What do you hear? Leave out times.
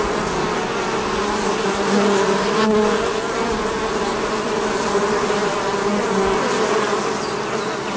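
Western honey bees buzzing around the hive: a steady hum of wingbeats with several brief louder swells.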